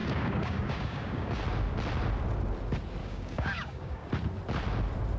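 Gunfire and explosions in a mock battle: irregular sharp shots and booms over a continuous low rumble, with several shots close together in the second half.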